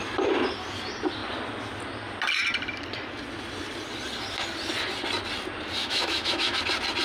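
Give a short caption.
Toothbrush scrubbing and a thin metal tool scraping around the blades and plastic body of a mixer grinder jar, cleaning it with Vim powder paste. Irregular rubbing and scraping strokes, with quick runs of short strokes and a few sharper scrapes and clicks.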